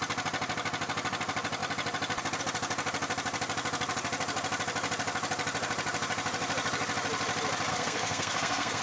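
A boat's engine running steadily with a fast, even pulse, heard from on board while under way.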